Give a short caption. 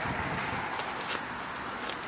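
Road traffic going by.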